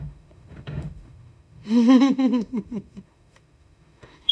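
A woman chewing a mouthful of fried chicken sandwich, with faint mouth sounds, then humming a wavering, appreciative "mmm" about one and a half seconds in. Near the end there is one sharp click with a brief high ring.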